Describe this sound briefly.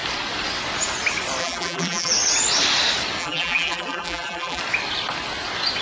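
Songbirds singing in the lakeside woods.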